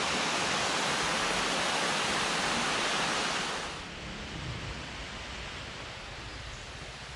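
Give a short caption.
Water rushing steadily over a small cascade of rocks in a jungle stream.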